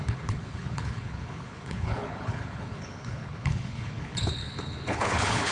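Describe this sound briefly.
A basketball being dunked and bouncing in a large gym with a hardwood floor: sharp knocks of the ball on the rim and floor.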